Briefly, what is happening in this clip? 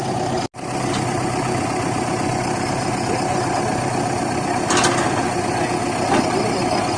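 Belarus farm tractor's diesel engine idling steadily while the tractor stands stuck.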